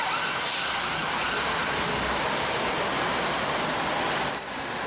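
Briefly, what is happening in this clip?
Leyland RTW double-decker bus with its Leyland O.600 diesel engine running as it pulls slowly forward, a steady dense engine drone.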